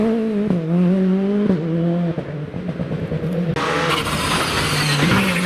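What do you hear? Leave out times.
Rally car engines revving hard. The pitch climbs and falls again and again through gear changes and lifts of the throttle.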